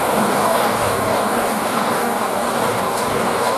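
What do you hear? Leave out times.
Model railway locomotive running along the track: a steady electric motor whir with wheel and rail rumble.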